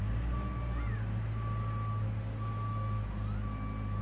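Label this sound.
backup alarm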